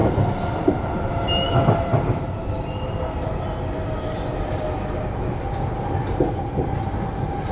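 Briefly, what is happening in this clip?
An SMRT C751B metro train running, heard from inside the carriage: steady wheel-and-track rumble under a motor whine whose pitch slowly rises and falls with speed.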